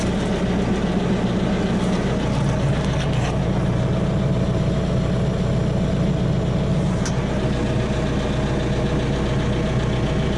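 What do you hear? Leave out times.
John Deere 6120E tractor's four-cylinder diesel engine idling steadily, heard from inside the cab.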